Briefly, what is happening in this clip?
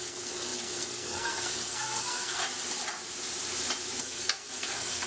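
Chopped onions sizzling steadily in hot oil in a kadhai, the first frying step of a chole masala.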